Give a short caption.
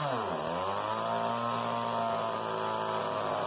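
Homelite XL small two-stroke chainsaw running at idle, blipped up to high revs and let back down to idle several times.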